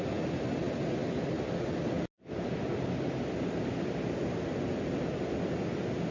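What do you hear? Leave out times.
Steady low drone of running plant machinery in an industrial chiller room.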